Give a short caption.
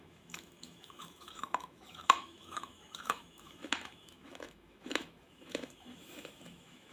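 Close-up mouth sounds of a person biting and chewing hard, brittle pieces, with sharp irregular crunches.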